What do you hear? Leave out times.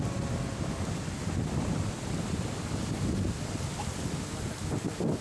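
Wind buffeting the microphone of a camera riding a moving chairlift: a steady, rough low rumble, with a few faint clicks.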